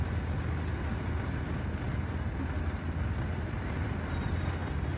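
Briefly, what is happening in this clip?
A car driving along at a steady speed, with a constant low engine and tyre drone and road noise.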